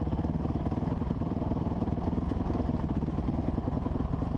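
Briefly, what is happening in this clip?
Honda CRF450R dirt bike's single-cylinder four-stroke engine running steadily under way on a rocky trail, without big changes in revs.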